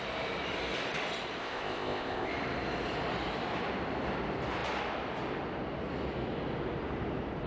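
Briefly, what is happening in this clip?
NYC subway garbage train of converted R32 and R33WF cars rolling past close by in an underground station. It makes a steady loud rumble and clatter of wheels on rail, with faint wheel squeal and a few metallic clanks.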